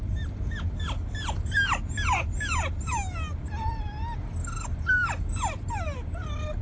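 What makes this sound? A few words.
dog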